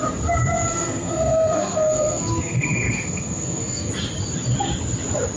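Steady high-pitched insect drone, cricket- or cicada-like, with a few faint, soft bird notes about half a second in.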